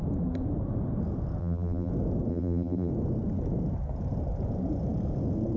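Steady low rumble of a mountain bike rolling over a dirt trail, its tyres and frame jostling on the ground.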